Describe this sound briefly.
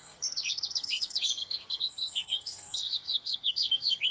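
Small songbirds chirping and trilling in fast, high runs of notes, coming in bursts with two short lulls.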